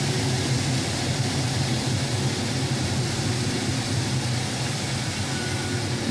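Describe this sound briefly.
Steady rush of air over a glider's canopy in flight, a loud, even cockpit wind noise.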